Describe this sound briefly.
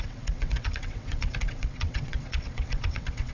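Continuous typing on an Akko ACR Top 40 acrylic-cased 40% keyboard with Akko Fairy silent linear switches and SA profile double-shot ABS keycaps. The keystrokes are mostly low thuds.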